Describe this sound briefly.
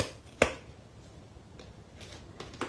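Sheets of card stock and paper being handled on a desk.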